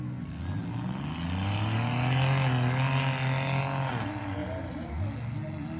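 Several demolition derby cars' engines revving in the arena, climbing in pitch to a loud peak about one and a half to three and a half seconds in, then easing off before another engine revs up near the end.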